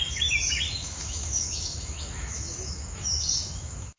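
Outdoor forest ambience: a steady low rumble with several short bird chirps in the first second and a few fainter calls about three seconds in.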